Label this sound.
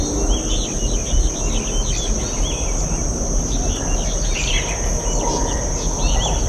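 insects and birds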